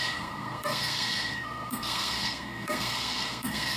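Toggle switch on a FASSTest 14-channel RC transmitter clicking four times as it is flipped between flight modes. Between the clicks there is a faint high whine, typical of the glider's wing servos moving the flaps and ailerons.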